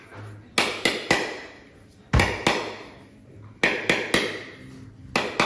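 Claw hammer striking a whole coconut's shell to crack it open. Sharp knocks come in short groups of two or three, about eleven in all.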